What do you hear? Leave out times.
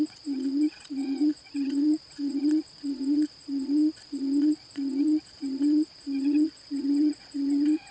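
Buttonquail's low hooting call.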